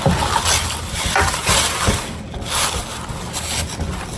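Decorative greenery rustling and crackling as it is pushed and spread into a container by hand, with a few light clicks.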